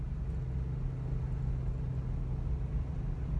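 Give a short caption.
Fox-body Ford Mustang's 5.0 V8 running under way, heard from inside the cabin as a steady low engine drone over road noise.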